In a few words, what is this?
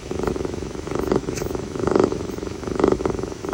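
cat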